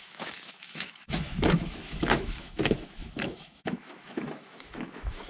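Footsteps of hiking boots on a wet trail and plank boardwalk at a steady walking pace of about two steps a second, broken off abruptly twice.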